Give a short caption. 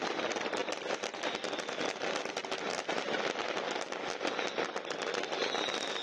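Massed fireworks and firecrackers going off all over a city at once: a dense, unbroken crackle of countless overlapping bangs and pops, with a few short whistles now and then.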